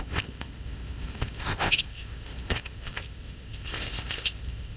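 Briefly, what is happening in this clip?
Leaves and twigs of a berry bush rustling as small red berries are picked by hand.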